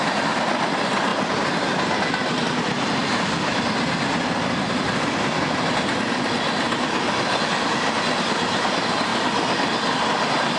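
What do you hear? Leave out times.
Freight cars rolling past with a steady rumble and clickety-clack of wheels over the rail joints.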